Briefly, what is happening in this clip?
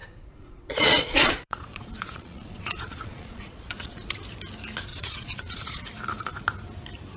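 A French bulldog sneezes a few times.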